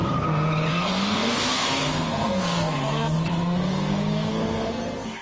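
Car engine revving hard at a drag race, its pitch climbing to a peak about one and a half seconds in and dropping back, over a hiss of tyre and exhaust noise. It fades out about five seconds in.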